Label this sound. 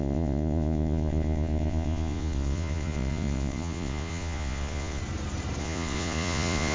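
truck engine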